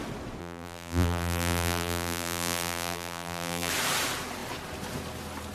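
Sea water churning and splashing at the surface as killer whales attack a Steller sea lion, with a sudden heavy low splash about a second in and another surge of rushing water a few seconds later.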